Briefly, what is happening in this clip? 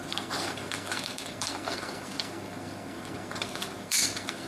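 Plastic wiring-harness connectors clicking and tapping as they are pushed into the sockets of a Candy washing machine's replacement circuit board.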